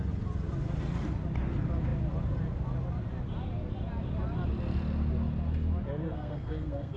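Motorcycle engines running at idle and low speed in busy street traffic, a steady low rumble, with background voices of people nearby.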